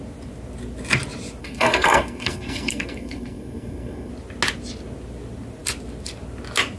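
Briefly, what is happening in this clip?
Scissors snipping open a small product package: a handful of separate sharp snips and clicks.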